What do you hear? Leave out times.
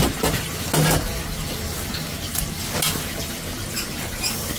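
A kitchen knife and green onions knocking against a stainless steel tray: a few sharp metallic clinks.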